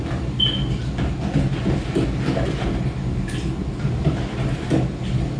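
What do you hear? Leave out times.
Metal spoon stirring in a plastic pitcher of Kool-Aid: faint, irregular knocks and clicks against the pitcher.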